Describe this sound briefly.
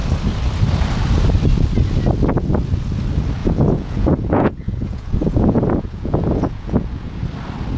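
Wind noise on a bicycle-mounted camera's microphone while riding along an asphalt cycle path, mixed with tyre and road rumble.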